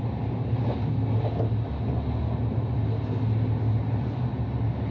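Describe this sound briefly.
Steady running rumble of a moving intercity passenger train, heard from inside the passenger car, with faint clicks now and then.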